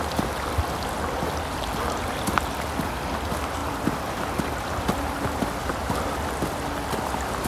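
Steady rush of flowing stream water, with faint scattered footsteps of someone walking on the path.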